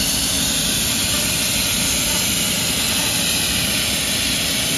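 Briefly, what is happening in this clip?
LightWave 300TH handheld laser cleaner ablating heat tint and scale along welds on sheet metal: a loud, steady hiss.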